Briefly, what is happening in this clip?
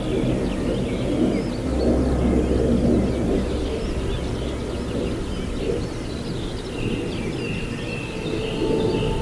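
Several songbirds singing and chirping, over a steady low background rumble.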